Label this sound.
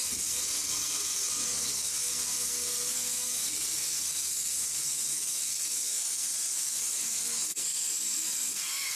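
angle grinder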